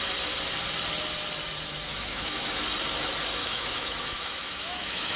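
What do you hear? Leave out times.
Band sawmill running and sawing a teak log.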